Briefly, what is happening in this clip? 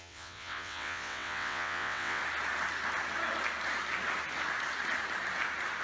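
Audience applauding.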